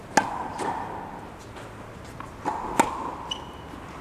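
Tennis balls struck by a racket on one-handed backhands: two sharp pops about two and a half seconds apart, each ringing briefly in the metal-roofed hall, with lighter knocks of the ball around them. A short high squeak comes near the end.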